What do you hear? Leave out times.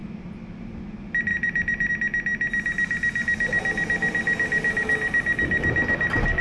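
Elizabeth line door-closing warning.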